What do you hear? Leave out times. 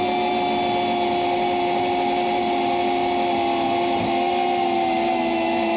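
CFMoto UForce 600 side-by-side driving at a steady speed.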